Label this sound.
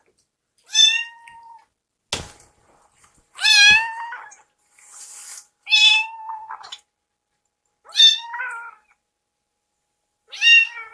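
kitten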